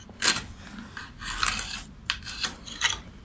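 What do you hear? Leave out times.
Flat steel blade worked into a layered Shiro Suita natural whetstone slab to split it, scraping and grating against the stone in a string of short, irregular strokes.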